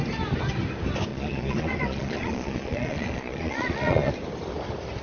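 Wind noise on the microphone over outdoor harbour ambience, with a steady low hum through the first half and a few short high calls.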